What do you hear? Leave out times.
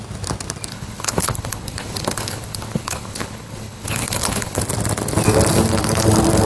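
Birch bark being lit in the mouth of a pipe set in the ground.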